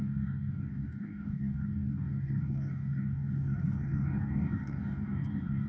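Steady low drone of road and engine noise inside the cabin of a moving Hyundai Staria van as it cruises along a highway.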